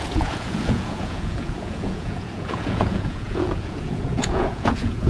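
Wind buffeting the microphone over the rumble of open water around a boat, with a few sharp clicks and knocks near the end.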